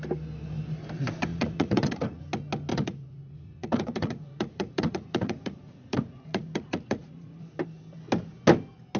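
Soft-faced mallet tapping a car battery's cable terminal clamp down onto the battery post. A quick run of light taps comes about one to two and a half seconds in, then steady knocks about two a second.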